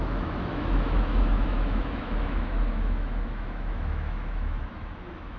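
Street ambience: a low rumble with a hiss of road traffic, swelling about half a second in and easing somewhat near the end.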